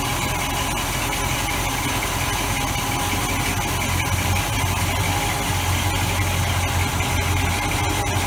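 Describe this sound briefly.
A yacht's small inboard engine idling steadily just after starting, heard close up in the open engine compartment.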